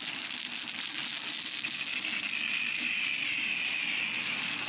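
Self-serve car wash spray wand spraying a jet of coloured foam onto a truck's fender, a steady hiss of spray hitting the bodywork over a steady low hum.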